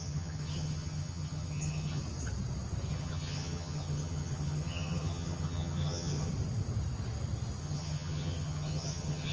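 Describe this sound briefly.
Forest ambience: a steady high insect drone with many short, scattered bird chirps over a low, steady rumble.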